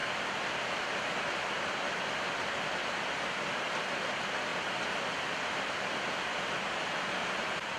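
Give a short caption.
Steady rushing noise on the flight deck of an Airbus A320 in an idle-thrust descent at about 290 knots. This is airflow over the nose and windscreen together with the cabin ventilation, with the engines at idle.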